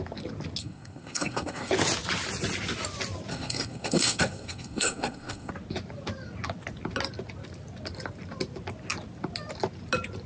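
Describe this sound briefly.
Close-up eating sounds of instant ramyun.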